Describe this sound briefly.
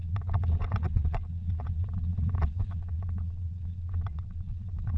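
Vehicle driving slowly over a rough, rutted dirt track, heard from inside the cabin: a steady low rumble of engine and tyres with frequent irregular knocks and rattles as it rides over the bumps.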